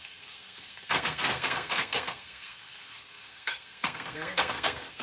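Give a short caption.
Chicken pieces and garlic chives sizzling in a hot stainless steel skillet.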